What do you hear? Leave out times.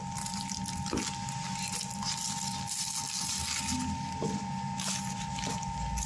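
Thin plastic packaging bag crinkling and rustling as it is handled, folded and opened, with scattered small clicks.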